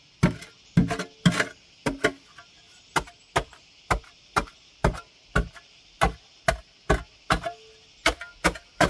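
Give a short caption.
A small wooden-handled spade chopping into hard clay soil, with repeated sharp strikes of the blade.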